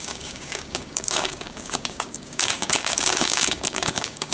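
Small clear plastic bag of replacement O-rings crinkling as it is handled in the fingers, in irregular crackles, with a denser, louder run of crinkling for about a second just past the middle.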